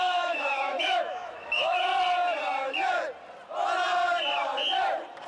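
A crowd of celebrating football supporters chanting in unison: three shouted phrases, each about a second and a half long, with short breaks between them.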